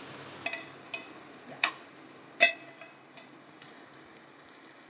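A steel spoon scrapes and knocks against a small stainless-steel tempering pan as fried green chillies and curry leaves are emptied into the kadai. There are a few sharp metallic clinks over the first three seconds, the loudest about two and a half seconds in. Under them the tomato masala gives a faint sizzle.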